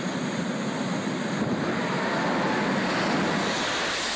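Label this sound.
jet engine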